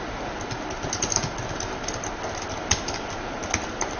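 Typing on a computer keyboard: a run of faint, irregular keystrokes, one of them a little louder about three seconds in.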